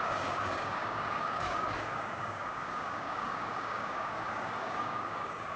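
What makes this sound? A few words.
tram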